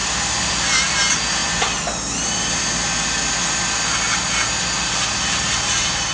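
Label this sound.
dental drill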